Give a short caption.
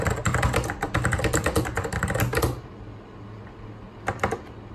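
Typing on a full-size mechanical Apple keyboard.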